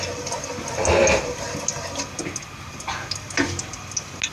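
Green cardamom pods crackling in hot ghee: scattered ticks and small pops, with a wooden spatula stirring and scraping in a metal pot. There is a brief swell of noise about a second in and a sharper click near the end.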